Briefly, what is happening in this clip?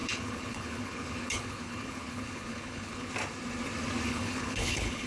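Utensil and lid clinks on a steel cooking pot, about seven short knocks.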